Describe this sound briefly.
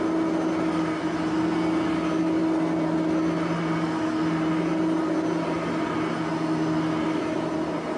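Bissell 3510 bagged upright vacuum cleaner with its 9-amp motor running on carpet, a steady motor whine with the brush roller spinning. The brush roller bearings are freshly greased, so there is no scraping.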